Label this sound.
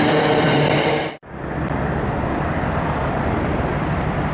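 diesel locomotive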